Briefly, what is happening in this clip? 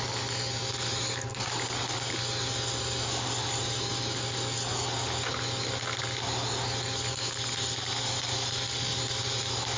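Aerosol spray paint cans hissing in long, steady sprays.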